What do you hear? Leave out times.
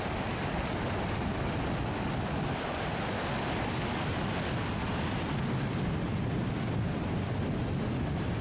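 Small surf breaking and washing over shallow beach water, steady throughout, with wind rumbling on the microphone.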